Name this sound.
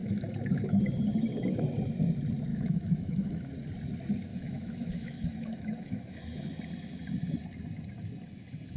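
scuba bubbles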